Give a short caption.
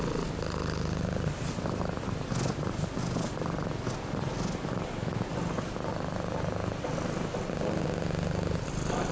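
Domestic cat purring steadily close to the microphone: a low rumble that swells and eases with each breath in and out.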